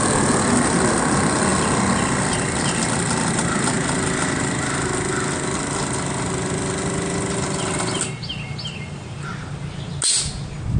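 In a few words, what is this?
air compressor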